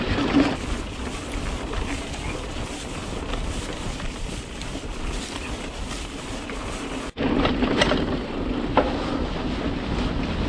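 Wind rushing over the microphone of a riding mountain bike, over the rumble of its tyres rolling on a grassy dirt trail, with occasional clicks and knocks from the bike. The sound drops out for an instant about two-thirds of the way through, then carries on.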